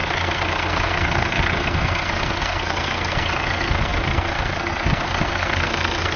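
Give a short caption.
International 4900 truck's six-cylinder diesel idling with a steady, even clatter, heard close up at the open engine bay.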